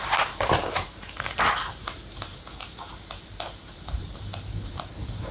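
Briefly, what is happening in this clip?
Paper pages of a small booklet being leafed through and handled.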